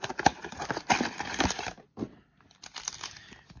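Thin cardboard trading-card hanger box being torn open by its perforated tab, with crackly crinkling of the card packs inside; the handling stops briefly about two seconds in, then picks up again.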